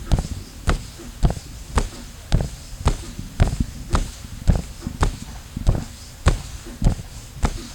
Sound effects > Human sounds and actions
I use my notebook and rub my fist onto it though the noise is quiet because I use the front
notebook, soundeffect